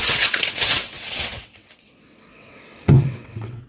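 Packaging crinkling and rustling as a Blu-ray is unwrapped, stopping after about a second and a half; about three seconds in, a single sharp knock of the plastic Blu-ray case being handled.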